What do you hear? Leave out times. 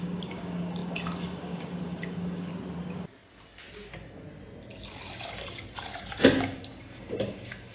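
Water running from a kitchen tap into a steel pot while grains for idli batter are rinsed and swished by hand.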